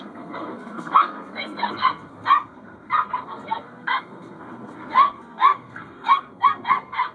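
Belgian Malinois puppies yapping in play while tugging at a rag: a string of about fifteen short, high-pitched yaps in quick bunches, starting about a second in.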